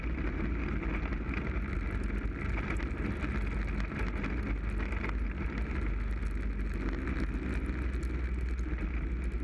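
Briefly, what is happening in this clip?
Snowmobile engine running steadily at speed, heard from a camera mounted on the sled, under a constant low rumble of wind and vibration on the microphone.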